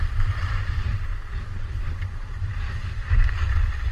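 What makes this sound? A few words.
skis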